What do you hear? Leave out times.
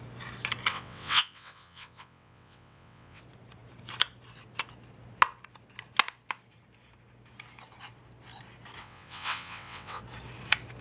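Sharp plastic clicks and handling rattles from a small toy-drone remote controller, as its plastic battery cover is fitted and snapped over the battery compartment and the controller is turned in the hands. The clicks come in several short clusters with gaps between them.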